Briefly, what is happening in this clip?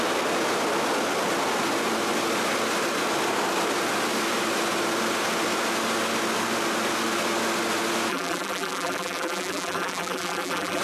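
An R160 subway train standing at the platform with its doors open.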